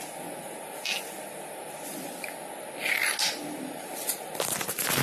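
Handling noise from craft materials on a table: a few sharp clicks and taps, then a louder cluster of knocks and rustling near the end, over a steady low room hum.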